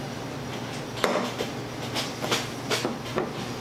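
A few light knocks and clinks of glass beer bottles and glasses being handled and set down on a wooden bar top, about five spread over a few seconds, over a steady low hum.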